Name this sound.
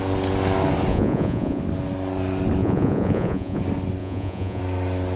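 aircraft engine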